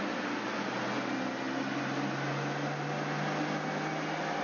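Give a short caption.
Porsche Boxster S flat-six engine running under load on a chassis dynamometer, its rear wheel driving the rollers. The pitch rises slowly and steadily as the revs climb.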